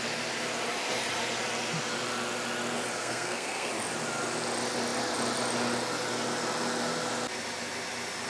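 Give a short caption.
Bosch Premium Electric Duo XXL canister vacuum (BSG81380UC) running on carpet: a steady motor hum and rush of air that starts suddenly.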